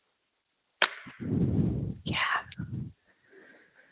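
A click about a second in, then a long, breathy exhale close to the microphone with a soft spoken "yeah" in it, quieter than the spoken cues around it.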